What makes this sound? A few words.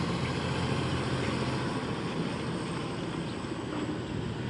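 truck engine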